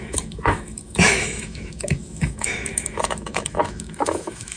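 Small folded paper slips rustling and clicking as fingers dig one out of an enamel mug and unfold it, with a sharp tap about half a second in.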